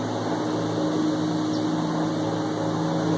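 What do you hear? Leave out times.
Propeller airplane engine droning steadily overhead.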